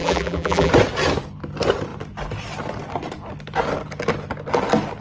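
Cardboard and clear plastic packaging of a Pokémon card collection box being handled and pulled open: irregular crinkling and crackling with a few sharper crackles.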